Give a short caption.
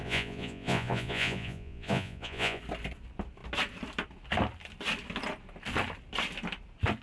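A snow shovel scraping over the floor through broken drywall debris, with chunks clattering and crunching as they are scooped and dumped into a cardboard box, in an irregular run of scrapes and knocks.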